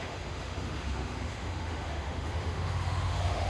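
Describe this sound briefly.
Honda Activa scooter's single-cylinder engine running steadily as it rides along, growing gradually louder through the stretch.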